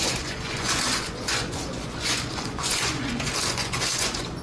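A small white paper item crinkled and rustled in the hands: about eight short crackling rustles, one after another.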